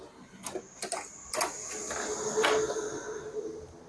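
Parts of an Epson LQ-2190 dot-matrix printer's mechanism moved by hand: several clicks of plastic and metal parts and a squeaky sliding scrape through the middle, with the sharpest click just past halfway.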